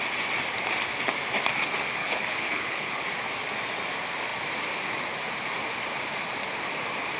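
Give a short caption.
Small hillside woodland stream running and cascading down a slope: a steady rushing hiss of water.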